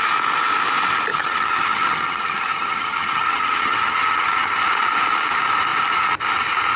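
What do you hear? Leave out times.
Ghost-box (spirit box) app on a handheld phone sweeping through radio static.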